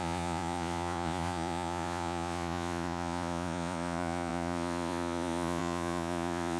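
Diesel tractor engines running flat out under heavy load in a tractor tug-of-war, pulling hard enough to lift the front wheels. The engine note is steady and rises slightly in pitch over the second half.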